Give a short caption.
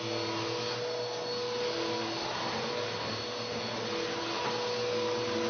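Bissell CleanView upright vacuum running steadily on dirty carpet, its motor humming under an airflow hiss.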